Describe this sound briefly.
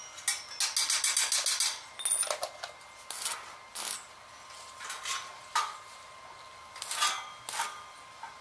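Hand tool tapping and knocking on square metal tubing of a railing frame.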